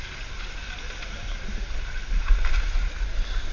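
Water sloshing and splashing in an indoor swimming pool, with a low rumble that grows louder about one and a half seconds in.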